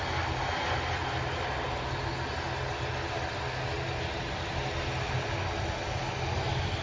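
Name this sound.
airplane engine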